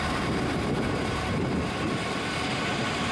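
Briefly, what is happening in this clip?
Freightliner Class 66 diesel locomotive, with its two-stroke V12 engine, approaching at the head of a container train and growing steadily louder.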